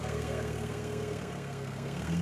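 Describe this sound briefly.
Pagani Zonda F Roadster's 7.3-litre Mercedes-AMG V12 idling and revved repeatedly with short throttle blips, each rising and falling quickly in pitch.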